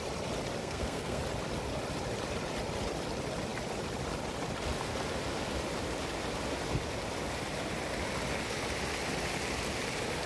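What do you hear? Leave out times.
Fountain's arcing water jets splashing steadily into the pool.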